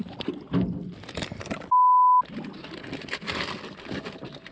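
A censor bleep: one steady, high beep about half a second long, about two seconds in, with all other sound cut out beneath it.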